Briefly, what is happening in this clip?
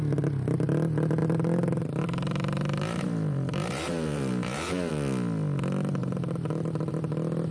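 Bored-up Suzuki Smash four-stroke motorcycle engine, about 130 cc, idling and revved up and down several times.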